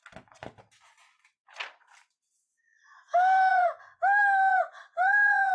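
A woman's voice giving three long, loud, high cries about a second apart, each held on a steady pitch. They follow a few soft knocks and a short breath.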